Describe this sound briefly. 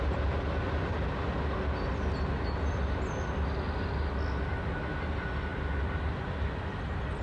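Freight train rolling away, its noise fading steadily into the distance, over a steady low rumble.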